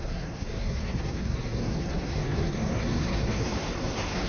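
Sea surf rushing onto the beach, with wind buffeting the microphone; the noise swells a little partway through.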